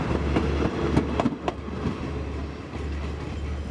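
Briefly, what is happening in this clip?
Passenger coaches of an express train passing close by at speed: steel wheels rumbling and clicking over the rail joints.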